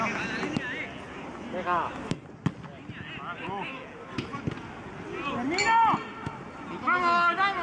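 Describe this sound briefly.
Shouts and calls of footballers during play, with no clear words, over open-air background noise. A few sharp knocks of the ball being kicked stand out.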